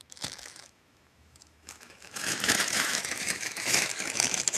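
Clear plastic packaging crinkling as it is handled: a couple of brief rustles near the start, then a run of continuous crinkling from a little under halfway through to the end.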